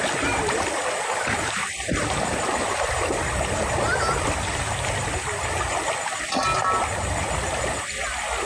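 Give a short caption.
Shallow river running over gravel, a steady rushing of water.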